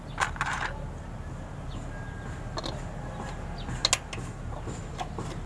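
Small metallic clinks and taps of lug nuts being handled and threaded by hand onto a Bajaj RE's front wheel studs, with a sharp double clink about four seconds in, over a steady low hum.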